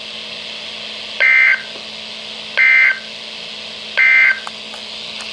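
Emergency Alert System end-of-message tones from a Midland NOAA weather radio's speaker: three short bursts of SAME data warble, about a second apart, marking the end of the severe thunderstorm warning broadcast.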